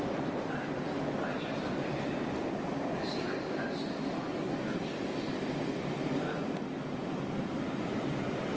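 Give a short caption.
Passenger train coaches rolling past at low speed: a steady rumble of wheels and running gear on the track.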